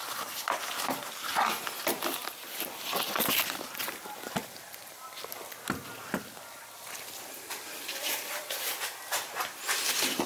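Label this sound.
air filter cover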